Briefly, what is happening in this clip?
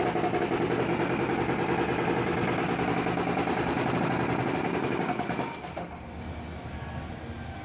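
Hydraulic breaker on an Atlas 160W wheeled excavator hammering with rapid blows, chiselling loose the paved top layer between tram rails. It hammers in runs that stop and start.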